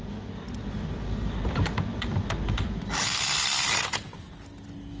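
Ratchet wrench turning a spark plug socket on an extension to run a new spark plug in: a few separate clicks, then a short burst of rapid ratcheting about three seconds in.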